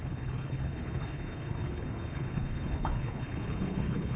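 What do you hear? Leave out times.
Street traffic: motorcycles, motor tricycles and cars running past, swelling as each one passes, with a short horn toot.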